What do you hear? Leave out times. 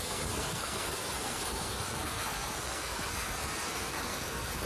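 Floodwater rushing and splashing along the side of a vehicle as it drives through a flooded street, with wind buffeting the microphone.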